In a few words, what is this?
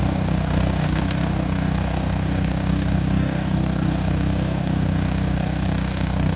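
log splitter engine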